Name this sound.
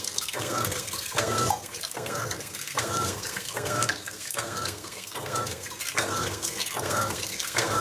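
washing machine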